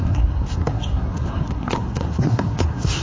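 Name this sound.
tennis ball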